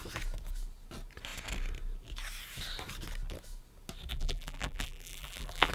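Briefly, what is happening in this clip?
Pages of a large photobook being turned and handled: irregular soft rustles and scrapes of paper sliding under the fingers.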